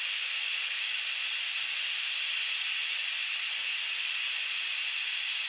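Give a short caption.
Food steamer hissing loudly and steadily as it steams octopus to make it tender.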